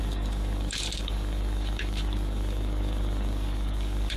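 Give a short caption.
Scattered sharp clicks of small plastic model-kit parts and hobby tools being picked up and set down on a workbench, about fifteen at irregular intervals, over a steady low electrical hum.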